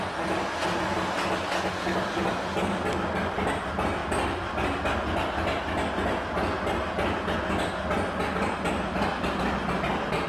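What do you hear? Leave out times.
Harley-Davidson Twin Cam 88 V-twin in a 2001 Dyna Super Glide running at idle through aftermarket Vance & Hines exhaust pipes.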